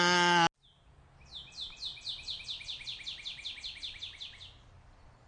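A sheep bleating, cut off sharply just under half a second in. Then a small songbird sings a quick trill of about seventeen short, high, falling notes, roughly five a second, for about three seconds.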